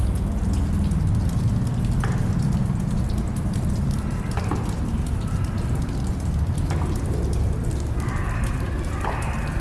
Ruissellement dans la grotte des Buttes Chaumont, oiseaux, circulation
Water dripping in the grotto of Buttes Chaumont, birds, traffic
Recorded with a Zoom H4n